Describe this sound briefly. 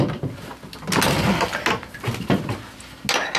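A length of water pipe being test-fitted and handled at a connector overhead: a series of sharp clicks and knocks.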